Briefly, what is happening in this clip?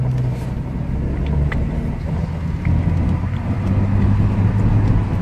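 A 2003 Chevy TrailBlazer's 4.2-litre inline-six engine and road noise, heard from inside the cabin as the SUV pulls away and drives slowly.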